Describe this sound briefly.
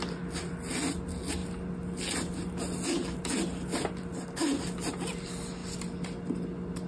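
Small serrated knife sawing into a pumpkin's rind around the stem to cut the lid.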